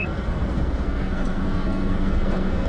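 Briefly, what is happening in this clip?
Car running, heard from inside the cabin: a steady low rumble of engine and road noise.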